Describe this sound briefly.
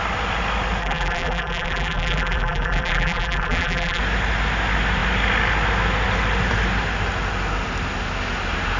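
SŽ class 664 diesel locomotive approaching slowly. Its engine rumble grows steadily louder as it comes closer.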